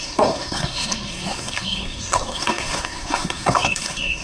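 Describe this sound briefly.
Sharp, irregular knocks and clacks of a stainless steel tray as raw lamb legs are shifted about in it by hand, with a few bird chirps behind.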